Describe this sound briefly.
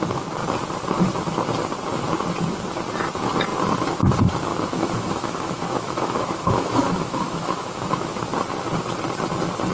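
Rain pattering steadily on a camper van's roof, with light clicks and scrapes of chopsticks mixing noodles in a ceramic bowl.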